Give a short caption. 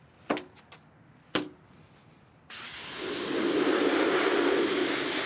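A few short, sharp clicks.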